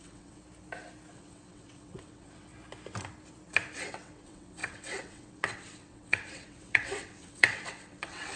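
Knife cutting bell peppers on a bamboo cutting board: sharp knocks of the blade on the board, about two a second, from about two and a half seconds in.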